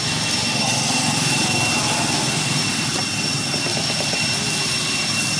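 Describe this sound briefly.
Steady low rumble of distant engine noise, with a thin, steady high whine above it and a few faint rustles of dry leaves underfoot.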